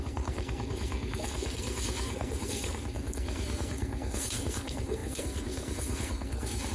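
Fishing boat's engine idling steadily, with a couple of sharp clicks about four and a half and five and a half seconds in as the wet net is dragged in over the gunwale.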